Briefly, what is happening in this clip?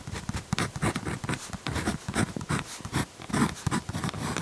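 Ballpoint pen writing on paper, close-miked: quick scratchy strokes in a dense run.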